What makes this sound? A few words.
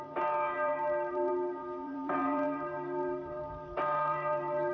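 church bell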